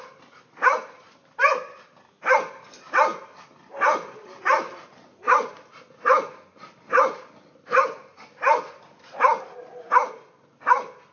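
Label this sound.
dog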